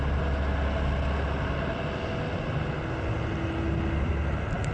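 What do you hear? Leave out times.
Steady low rumble of an excavator's diesel engine running, with faint distant voices and a few light clicks.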